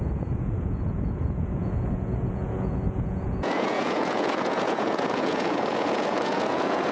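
Motorcycle riding at highway speed: a low rumble of engine and wind buffeting, which cuts off abruptly about three and a half seconds in and gives way to a steady hiss of wind rushing past.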